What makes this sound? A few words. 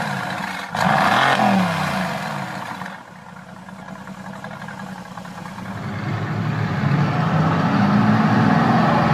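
car engine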